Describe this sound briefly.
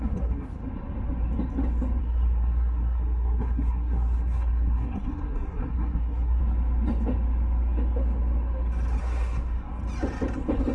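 JR West 221 series electric train running, heard from inside the car.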